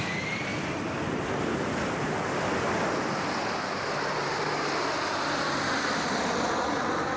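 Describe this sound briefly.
Harrier jump jet's Pegasus vectored-thrust turbofan at full thrust in a vertical takeoff.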